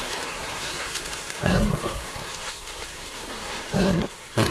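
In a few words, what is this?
lion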